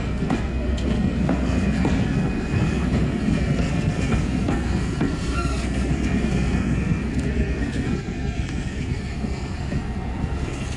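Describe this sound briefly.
Passenger coaches rolling past on jointed track.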